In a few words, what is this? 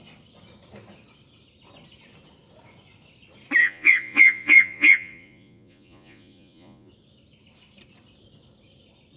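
duckling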